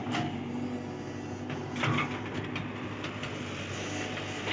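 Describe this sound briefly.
Tata Hitachi mini excavator's diesel engine running steadily under hydraulic load while it digs.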